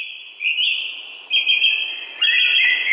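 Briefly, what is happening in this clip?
Songbird calls.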